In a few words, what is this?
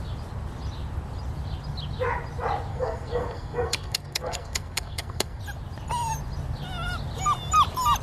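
puppy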